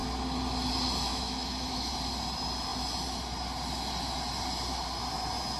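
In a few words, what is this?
jet engine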